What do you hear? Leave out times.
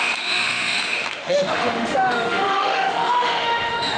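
Crowd voices and shouting echoing through a gymnasium, with a basketball bouncing on the hardwood floor.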